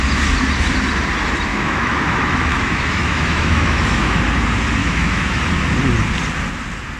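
A motor vehicle's engine running nearby, a steady low rumble that fades away about six and a half seconds in.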